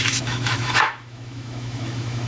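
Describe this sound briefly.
Kitchen knife slicing a tomato on a cutting board: a few cutting strokes, each ending in a sharp tap of the blade on the board, over a steady low hum.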